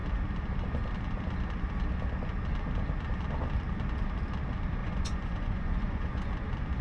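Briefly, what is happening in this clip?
JNR 113 series electric train heard from inside the carriage while running at speed: a steady low running noise of wheels on rail.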